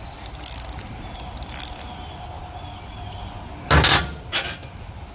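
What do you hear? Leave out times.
Small metal clicks and clinks of a carburetor being put back together by hand: the float bowl fitted back on and its nut run on with a socket. Scattered single clicks.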